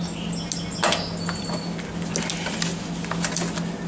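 Handling sounds of a lawn tractor's seat-switch wiring harness clip being worked into a square hole in the fender: one sharp click about a second in, then a few faint ticks, over a faint steady hum.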